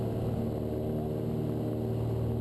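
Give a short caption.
A 1956 Cessna 172's six-cylinder air-cooled piston engine and propeller at takeoff power, a loud steady drone heard from inside the cockpit.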